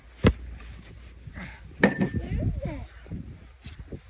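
A sharp knock about half a second in and a second knock about two seconds in.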